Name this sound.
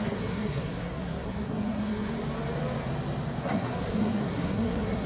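excavator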